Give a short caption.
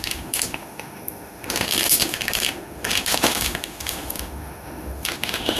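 Plastic wrapper of a spaghetti packet crinkling in irregular bursts as it is handled.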